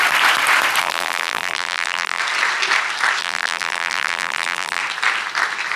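An audience applauding in a large room: dense clapping, loudest in the first second with a few sharp claps standing out, then slowly thinning.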